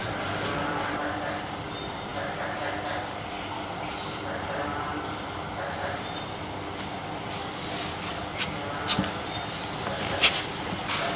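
Crickets chirping in a fast pulsing trill that stops and restarts a few times, over a steady high whine. A few sharp clicks come in the second half, and a brief, louder clatter near the end.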